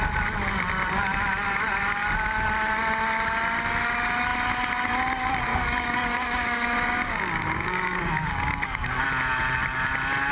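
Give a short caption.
Iame X30 125 cc single-cylinder two-stroke kart engines at racing speed, heard onboard, the revs falling sharply into corners and climbing again on the straights several times.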